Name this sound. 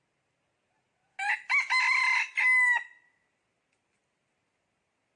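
rooster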